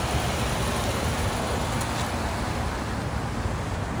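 Steady outdoor background noise: a low rumble with an even hiss over it, unchanging throughout.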